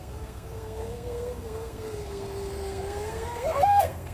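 The 4000 kV brushless motor of a 19-inch RC tri-hull boat whining steadily as the boat runs across the pond. Its pitch sags slightly, then climbs again. Near the end there are two short, loud pitched sounds.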